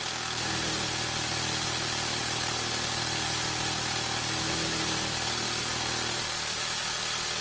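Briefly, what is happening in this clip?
Industrial sewing machine running continuously.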